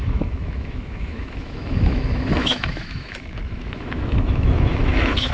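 Mountain bike riding down a dirt drop: wind rumbling on the microphone and tyres running over dirt, with sharp knocks and rattles from the bike about halfway through and near the end.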